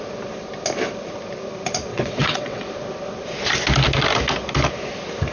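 Computer keyboard keystrokes and mouse clicks: a few scattered clicks, then a quick run of keystrokes about three and a half seconds in, over the steady hum of a CPU cooler fan running under full load.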